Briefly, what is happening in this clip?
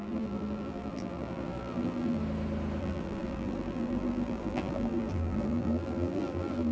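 Supercharged BMW M50B20 straight-six in a Toyota Corolla, accelerating and easing off as the car is driven, heard from inside the cabin. The engine note climbs and falls in pitch several times.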